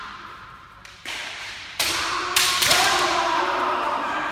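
Kendo sparring: long drawn-out kiai shouts, and a sharp crack of a bamboo shinai strike with a stamp on the floor about three seconds in, all echoing in a large hall.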